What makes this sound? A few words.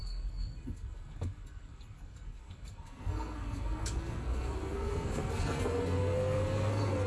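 truck engine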